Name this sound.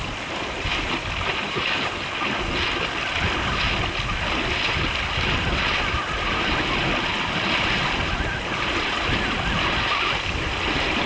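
wind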